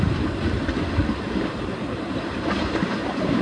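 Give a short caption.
Wind blowing across the microphone in uneven gusts, over the sea washing against the rocks of the shore.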